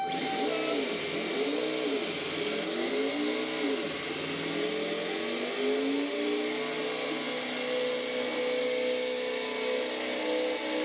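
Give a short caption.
Remote-control General Lee toy car doing a burnout: its drive whirring and wheels spinning against the tiles with a steady hiss.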